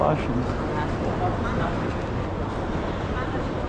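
Busy railway station concourse ambience: a steady hubbub of indistinct voices from passers-by over a low background hum, with one voice briefly close near the start.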